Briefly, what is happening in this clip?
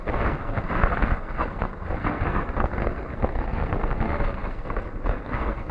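Fingers squeezing and crumbling fresh brewer's yeast in lukewarm water in a bowl: irregular soft wet squishing and small splashing clicks, over a steady hiss.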